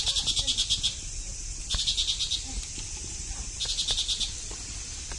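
Insects chirping in fast, evenly pulsed high trills, in three bursts a couple of seconds apart, over a steady high insect hum.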